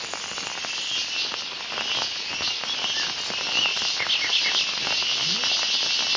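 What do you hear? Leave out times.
Dense, steady, high-pitched chorus of forest insects, growing slightly louder.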